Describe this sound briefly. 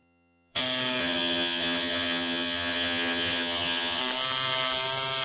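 Reciprocating needle foam cutter, its needle sliding through a copper welding-tip guide, running on a small CNC machine while it cuts foam board: a loud, steady mechanical buzz with a high whine.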